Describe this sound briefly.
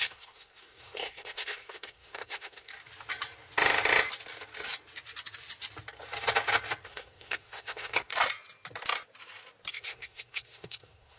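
Metal on metal from a steel sauna stove and its firebox door being moved and fitted: a string of clinks, knocks and scrapes, some with a short ring.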